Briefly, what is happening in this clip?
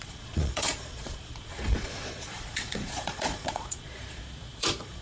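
Light clicks and taps as a small jar of chalk paste is picked up and its screw-top lid twisted off.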